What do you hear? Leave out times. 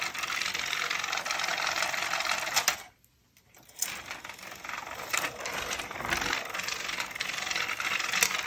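Small electric motor of a rotating butterfly cat toy running.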